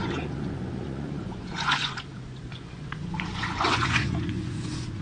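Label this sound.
water splash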